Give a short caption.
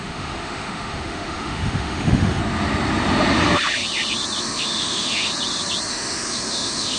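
Steady rushing outdoor noise beside a railway line in wet weather.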